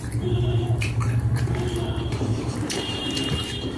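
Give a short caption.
Wet eating sounds: fingers squelching and mixing rice and dal on a banana-leaf plate, with small clicks.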